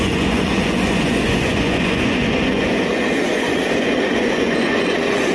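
A passenger train passing through the station at speed, a steady rumble and rush of wheels on the rails.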